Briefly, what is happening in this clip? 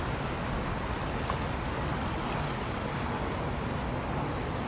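Steady wash of wind and sea noise on the water, with a low steady engine hum from passing ship traffic underneath.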